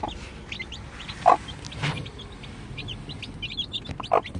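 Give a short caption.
Newly hatched chicks peeping in many quick, high chirps, while the broody mother hen clucks to them, with now and then a sharper tap or rustle in the nesting straw.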